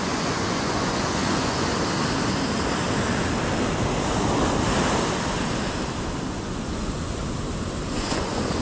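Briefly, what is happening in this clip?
Ocean surf breaking and washing up a sand beach.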